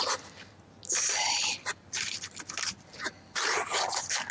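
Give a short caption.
Matches struck against a matchbox to light a candle: several scratchy strikes in separate bursts, with small clicks of the box being handled between them.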